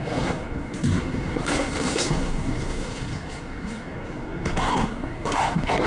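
Sealed cardboard box of trading cards being unwrapped and handled: a sharp knock on the box about half a second in, then crinkling of the plastic wrap and clicks and taps of cardboard, with a second cluster near the end.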